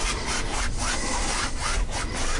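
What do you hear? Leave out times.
Wide bristle brush scrubbing oil paint across a stretched canvas.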